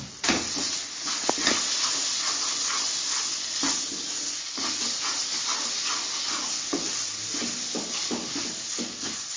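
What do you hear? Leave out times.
A wooden spatula stirring and scraping mawa (khoya) with sugar around a nonstick pan, in irregular strokes over a steady sizzle. The mawa is being roasted (bhuna) on the flame.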